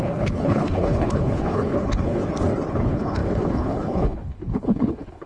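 Ice auger drilling a hole through thick lake ice, a steady churning with regular clicks about twice a second, stopping about three and a half seconds in. A few knocks follow.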